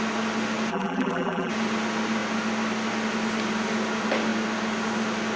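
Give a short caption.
Gas-shielded MIG welder laying tack welds on steel tubing: about six short bursts of welding arc.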